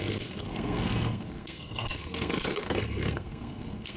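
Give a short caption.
Beyblade Burst tops, Astral Spriggan and Guilty Longinus, spinning in a plastic stadium.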